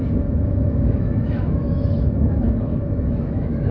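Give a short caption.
Light rail tram running along its line, heard from inside the passenger car: a steady rumble of wheels and running gear with a steady whine held throughout. Faint passenger voices sit in the background.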